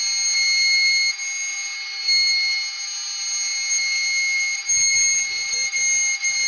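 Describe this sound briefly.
CNC router spindle cutting into oak: a loud, high-pitched whine with a stack of steady tones and rough cutting noise.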